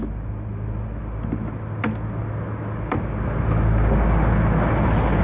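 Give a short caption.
Four sharp wooden knocks as a comb frame is worked loose and lifted out of a wooden beehive box.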